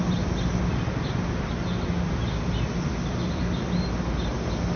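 Birds chirping in short, repeated high notes over a steady low hum of road traffic.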